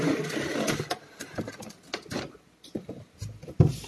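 Clear plastic toy tray sliding out of a cardboard box with a rustle, then scattered clicks and crinkles of the plastic and a loud thump near the end as the tray is set down on the table.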